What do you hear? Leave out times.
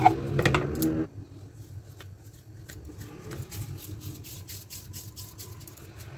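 Hands working soft wheat-flour dough on a wooden board, dividing it and rolling it between the palms into balls, giving faint rubbing and light patting clicks.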